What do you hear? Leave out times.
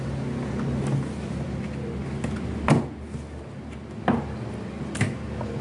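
Plastic cabinet panels being fitted by hand: a handful of sharp plastic clicks and knocks as the panels are set and pressed into their slots.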